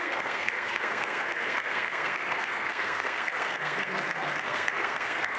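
Congregation applauding: many people clapping steadily.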